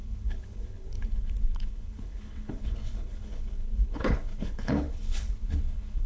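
A calico cat grooming itself: small, irregular wet licking clicks. Two louder scuffs come a little past halfway, over a steady low rumble.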